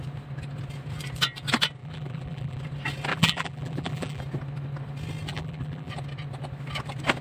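Metal defrost heater rods scraping and clicking against the evaporator coil as they are handled, with a few sharp clicks and scrapes about 1.5 s in, near the middle and near the end. A steady low hum runs underneath.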